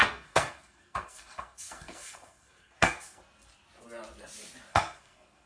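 A small ball bouncing and knocking off hard surfaces: five or so sharp knocks at uneven gaps, the loudest about three and five seconds in.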